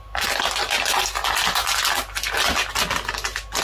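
Copper-mask packaging being handled, rustling and crackling in quick, irregular clicks that start about half a second in and thin out towards the end.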